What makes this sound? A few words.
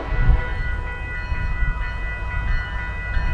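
locomotive horn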